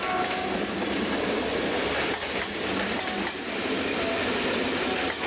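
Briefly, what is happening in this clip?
Passenger coaches rolling past with the clickety-clack of wheels over rail joints, while the GM locomotive 64-1000-0 at the head sounds its multi-note horn.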